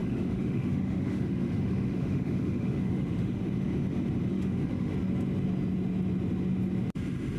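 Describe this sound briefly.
Steady cabin noise of a Boeing 737-800 in descent: its CFM56-7B turbofan engines running, with airflow over the fuselage, heard from inside the cabin.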